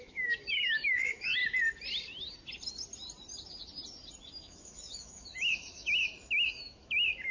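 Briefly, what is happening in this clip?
Songbirds chirping and trilling in quick bunches of short, high calls and rapid repeated notes, with two brief lulls.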